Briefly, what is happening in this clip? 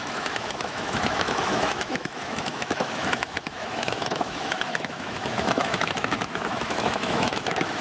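Ride-on miniature railway cars rolling along the track, their wheels and couplings giving a continuous rattle and clatter.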